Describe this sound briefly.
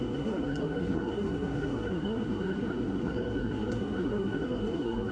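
The CFM56-7 jet engines of a Boeing 737-700 running at taxi power, heard from inside the cabin: a steady rumble with a high fan whine.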